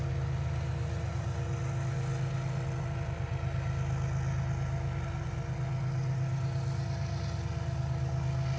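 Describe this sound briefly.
Diesel-electric freight locomotives running under power as the train passes, a steady low engine drone with a constant hum.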